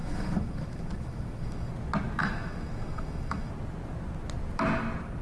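A handful of light, separate clicks and taps over low room tone, the sharpest about five seconds in, from metal feeding tongs being handled at a plastic tub.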